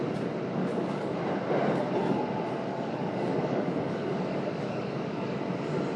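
Kintetsu 1031 series electric train running between stations, heard from inside the car: a steady rumble of wheels on rail with scattered short clicks.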